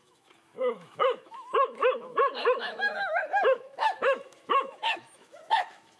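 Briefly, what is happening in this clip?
Dogs barking in quick runs of short, sharp barks.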